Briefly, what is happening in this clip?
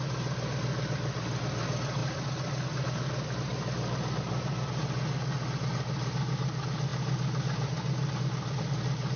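De Tomaso Pantera's V8 engine idling steadily, heard up close at its GM three-wire alternator. The alternator is vibrating violently, which the owner blames for its repeated failures.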